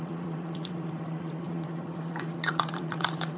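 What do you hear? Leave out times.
Plastic breast pump parts clicking and tapping as a collection bottle is picked up and fitted to the flange assembly.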